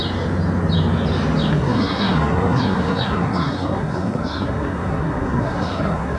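A bird chirping faintly over and over, short high chirps about two a second, over a low steady hum.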